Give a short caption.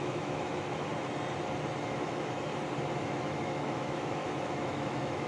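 Steady engine drone of a John Deere 9420R four-wheel-drive tractor pulling a grain cart, heard from inside its cab.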